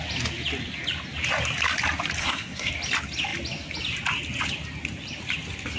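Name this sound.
water splash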